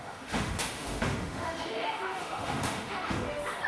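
Several sharp thuds from the kickboxing bout in the ring, the strongest close together in the first second and a half and another near three seconds, over people's voices calling out.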